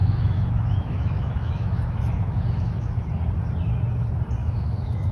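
Birds chirping faintly and intermittently over a steady low rumble of outdoor background noise.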